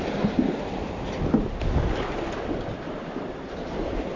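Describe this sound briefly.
Wind buffeting the microphone, with water washing against the shore as a steady rushing noise.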